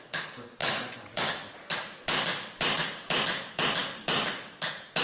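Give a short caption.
Small steel hammer striking a pin punch to drive a pin out of a Walther PPQ M2 pistol part held on a wooden block.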